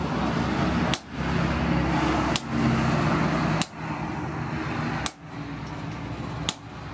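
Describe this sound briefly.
Hammer blows on red-hot rebar at a blacksmith's anvil.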